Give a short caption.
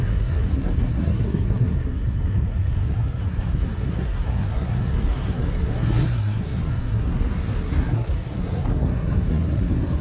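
A motor scooter being ridden along a road: its small engine running under a steady, loud rush of wind on the microphone.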